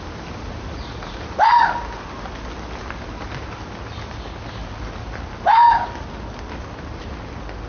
London Borough of Lewisham, Greater London, UK - Close Fox in the rain under the Flightpath
By the edge of Hither Green Cemetery on a rainy evening this young fox is disturbed by my presence. A man in the next garden had swept an area and left some food but the fox had to go past me to get to it. He was not happy. The flight path into Heathrow Airport is quite low here. Planes are constantly overhead with few gaps between.
August 2013